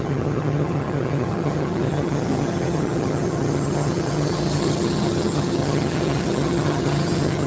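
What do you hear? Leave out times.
N700-series Shinkansen train rolling slowly alongside the platform and drawing to a stop: steady running noise with a constant hum.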